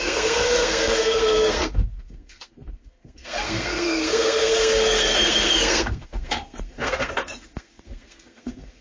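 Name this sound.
cordless drill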